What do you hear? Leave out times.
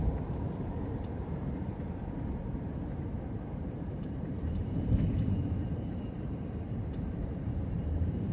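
Car driving at highway speed, heard from inside the cabin: a steady low rumble of road, tyre and engine noise, with a few light clicks now and then.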